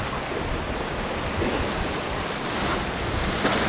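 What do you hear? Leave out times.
Outboard engines of a center-console sport-fishing boat running past at speed through rough water, their drone sinking in pitch as the boat goes by. Rushing spray, surf and wind on the microphone.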